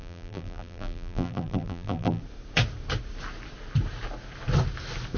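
Irregular knocks, clicks and rustles of close handling, starting about a second in, with a few heavier thuds about three and a half and four and a half seconds in.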